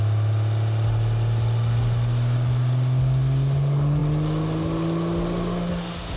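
Compound-turbo Cummins diesel in a Mustang run flat out on a chassis dyno pull, its note climbing steadily in pitch and levelling off near the end, with a high whistle rising above it. This pull made 1,016 horsepower on a mild 24 degrees of timing.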